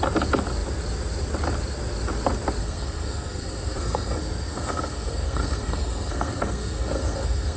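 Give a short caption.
A 1/4-inch drive hand ratchet clicking in short runs of strokes as the sponson bolts on a personal watercraft hull are loosened by hand, over a steady chorus of chirping insects.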